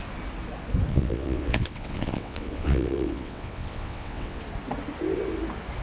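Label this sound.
pigeon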